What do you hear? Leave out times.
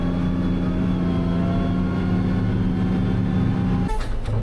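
Tractor engine running steadily as heard inside the cab on the road.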